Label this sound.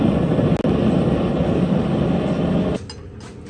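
forge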